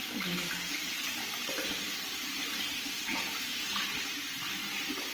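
Water running steadily from a washbasin tap and splashing over hands as they are rinsed under the stream.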